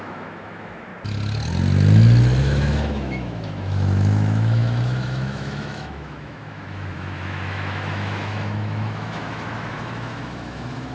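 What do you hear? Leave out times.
Cars passing through an intersection one after another, each a swell of tyre and engine noise that rises and fades.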